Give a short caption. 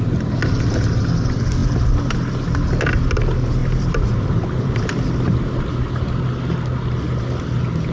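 A boat motor humming steadily at a low, even pitch, with scattered sharp clicks and knocks over it.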